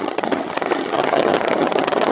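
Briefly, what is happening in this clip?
Aerial fireworks shells bursting in quick succession.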